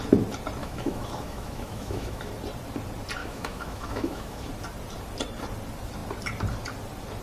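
Close-up mouth sounds of eating: chewing grilled smoked pork with irregular small wet clicks and smacks, and a louder knock about half a second in.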